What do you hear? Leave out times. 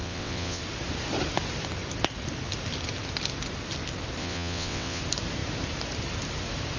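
Wood campfire burning in a steel fire pit: a steady hiss with scattered sharp pops and crackles.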